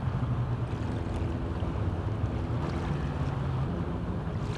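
A steady low motor drone that swells and fades a little, with a few faint ticks over it.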